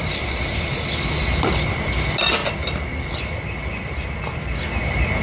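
A racehorse's hooves striking wet concrete and rubber mats as she is led at a walk: a few scattered, irregular clops, the sharpest about two seconds in, over a steady hiss.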